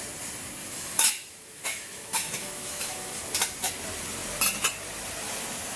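Metal clanks and clinks of a long steel dondurma paddle working stiff Turkish ice cream in stainless-steel wells, and of the wells' metal lids being handled. There are several sharp knocks, the loudest about a second in.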